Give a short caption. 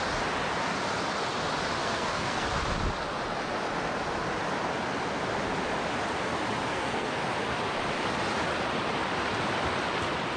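A fast mountain stream rushing over rocks in steady riffles and small rapids.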